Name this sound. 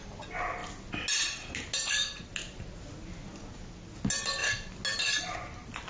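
spoon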